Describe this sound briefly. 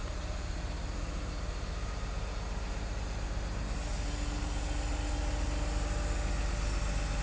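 Caterpillar 321D LCR excavator's diesel engine running steadily.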